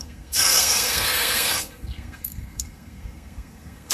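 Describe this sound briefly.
Outdoor garden-hose spigot being turned by hand, most likely shut off after filling the troughs. Water hisses through the valve in several bursts as the handle is worked.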